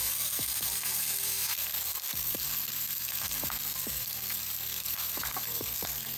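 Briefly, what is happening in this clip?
Chopped onions and green capsicum sizzling in oil in an iron wok while a metal spatula stirs and scrapes them, with sharp clacks of metal on the wok.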